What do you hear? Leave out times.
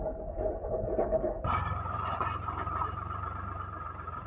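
Swaraj 735 FE tractor's three-cylinder diesel engine running steadily under load while pulling a land leveler across a field.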